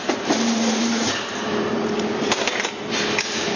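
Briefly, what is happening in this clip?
Rotary rebar bending machine running with a steady hum that breaks off briefly now and then, while ribbed steel reinforcing bars are bent on its turntable. Frequent sharp metallic clanks and knocks of the steel bars against the machine's pins and table.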